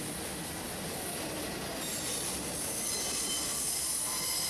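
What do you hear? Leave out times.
Autorack freight cars rolling past: a steady rumble of steel wheels on the rails, with thin high-pitched wheel squeals that come and go.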